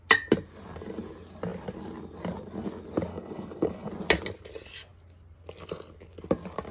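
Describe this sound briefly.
Steel ladle stirring and scooping liquid in a large metal pot, with a run of stirring noise and sharp clinks of ladle against metal.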